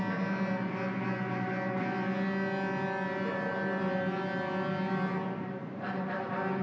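A loud, steady drone of several held tones stacked together. It dips briefly about five and a half seconds in and then resumes.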